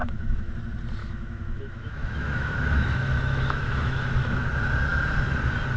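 Side-by-side engines idling. About two seconds in, a steady engine drone takes over as a Can-Am Commander side-by-side drives across a sand and gravel pit, heard from its onboard camera.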